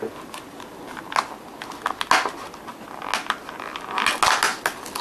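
Fingers tapping, scraping and picking at a cardboard advent calendar to open a door: scattered sharp clicks and crinkles, with the loudest cluster of crackling about four and a half seconds in.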